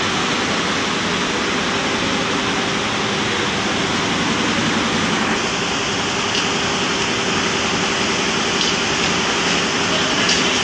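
Steady factory-floor machinery noise: a constant rushing hiss with a low hum under it, and a few faint clicks near the end.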